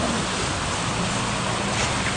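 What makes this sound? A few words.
SUV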